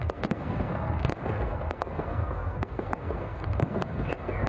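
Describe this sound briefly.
Aerial fireworks display of large-calibre shells: sharp bangs and crackles follow one another in quick, irregular succession over a continuous low rumble of booms.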